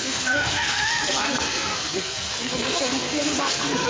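A rooster crowing once, a call of a little over a second starting about half a second in, over people's voices.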